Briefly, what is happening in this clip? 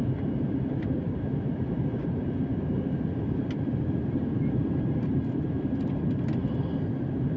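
Steady cabin noise of a jet airliner in flight: an even low rumble of engines and airflow.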